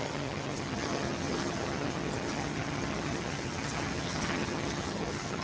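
Steady rushing noise of rough sea surf breaking below the shore.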